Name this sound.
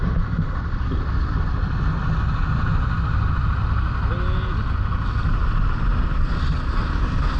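motorboat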